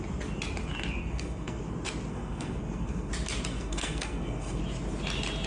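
Small clicks and taps of a camera lens and its lens protector being handled, scattered irregularly with a cluster near the middle and another near the end, over a steady low hum.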